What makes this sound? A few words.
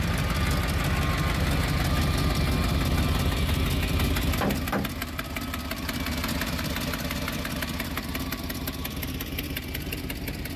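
truck engine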